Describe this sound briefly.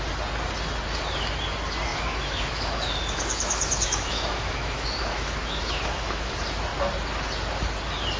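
Small birds chirping on and off over a steady hiss.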